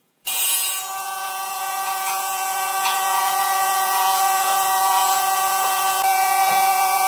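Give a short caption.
Woodworking power tool's electric motor running at steady speed, a whine over a hiss.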